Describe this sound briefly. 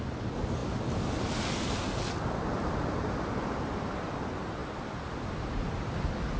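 Heavy storm surf: large waves breaking and churning, with wind buffeting the microphone.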